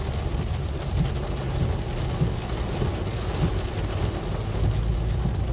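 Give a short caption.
Heavy rain beating on a car's roof and windshield, heard from inside the cabin, over the steady low rumble of the car driving on wet road.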